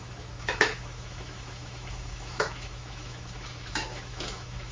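Metal ladle stirring chicken in a stainless steel frying pan, clinking against the pan four times, over a faint sizzle and a steady low hum.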